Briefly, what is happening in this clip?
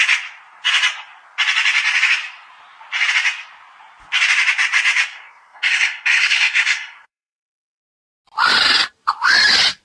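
Eurasian magpie chattering.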